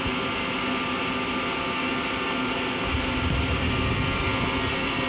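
Daewoo Lynx 210A CNC turning center running, a steady machine hum with several fixed tones over a hiss. A low rumble joins about three seconds in, as coolant begins spraying inside the enclosure.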